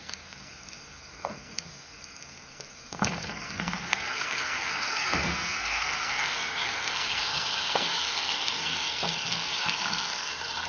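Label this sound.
frying food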